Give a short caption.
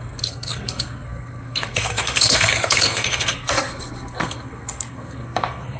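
Typing on a computer keyboard: scattered keystrokes.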